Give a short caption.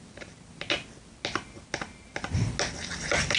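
A pen tip stirring a soft lipstick mixture in a small plastic cream-jar lid.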